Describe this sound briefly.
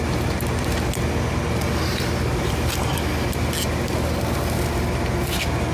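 Scattered light metallic clicks from a folding hex key set and an Allen key working the bolts of a Hemi cam phaser, about half a dozen.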